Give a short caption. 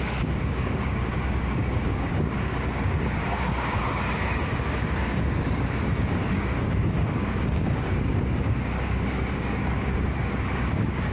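Bajaj Compact 4S auto-rickshaw's single-cylinder four-stroke engine running steadily on the move, mixed with wind and road rush, heard from inside its open passenger cabin.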